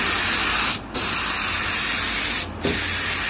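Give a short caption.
Air-powered gravity-feed spray gun spraying clear coat.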